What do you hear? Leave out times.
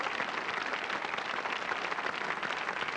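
Studio audience applauding: many hands clapping in a steady, even patter.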